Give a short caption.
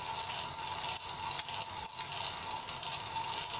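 Hand-cranked Miller Falls No. 120 breast drill turned in high gear, boring a twist bit into 1/8-inch steel.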